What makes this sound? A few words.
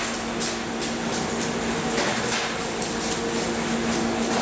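factory machinery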